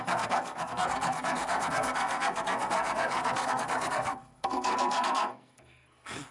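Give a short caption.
A flat steel scraper blade scraping rust and old coating off a rusty steel door panel. The scraping runs in long steady spells.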